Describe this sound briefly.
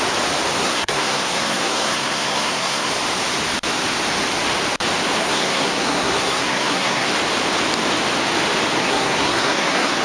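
Mountain river rushing through whitewater rapids: a steady, unbroken rush of water.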